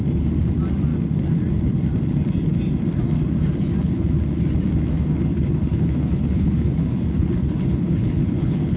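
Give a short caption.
Boeing 737's turbofan engines at takeoff thrust, heard from inside the cabin: a loud, steady, low roar through the takeoff roll, liftoff and climb-out.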